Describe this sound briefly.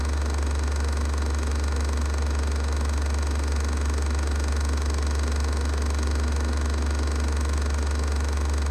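Steady mechanical running of a 16mm cine film projector, an unchanging whir over a strong low hum, as the silent film is played.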